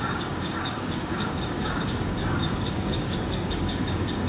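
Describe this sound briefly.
Great spotted woodpecker nestling calling from its tree-hole nest.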